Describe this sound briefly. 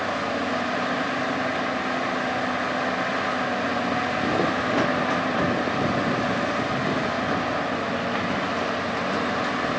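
CAT 320D hydraulic excavator working steadily as it digs, its diesel engine running under load with hydraulic whine that shifts in pitch as the boom and bucket move. A few sharp knocks stand out.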